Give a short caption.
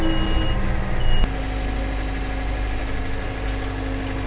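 John Deere compact utility tractor's diesel engine running while it manoeuvres.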